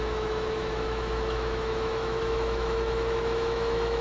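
Mohawk 10 HF linear amplifier's cooling fan running under power, with a steady tone and a low hum. It grows slightly louder as the variac is turned up toward 115 volts.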